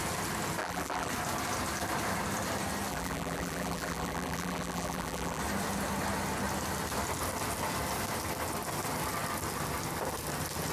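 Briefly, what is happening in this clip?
Steady sizzling of a string-tied beef fillet searing in a frying pan.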